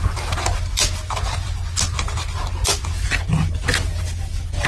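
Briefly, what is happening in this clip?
Plastic snap buttons on a fabric dog dress clicking as they are worked by hand.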